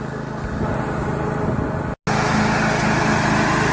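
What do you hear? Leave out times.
Duricut 820 walk-behind lawn mower's 159cc petrol engine running steadily under load as it cuts grass.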